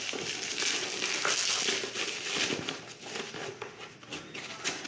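Plastic bubble wrap crinkling and crackling as it is handled and unwrapped, loudest about one to two seconds in.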